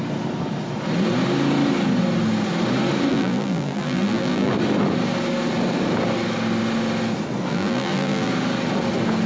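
A fishing boat's engine running under way, its pitch swinging up and down several times in the first half and then holding steadier, over wind and rushing sea.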